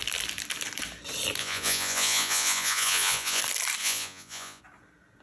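Plastic wrapper of a Bounty coconut chocolate bar crinkling as it is peeled open by hand, a dense run of crackles that stops about four and a half seconds in.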